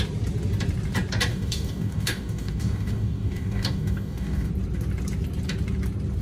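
Scattered light metallic clicks and taps of a wrench on a brake line fitting as it is worked to start threading in, the sharpest few about a half to two seconds in, over a faint low hum.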